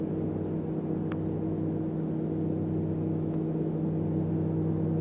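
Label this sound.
machine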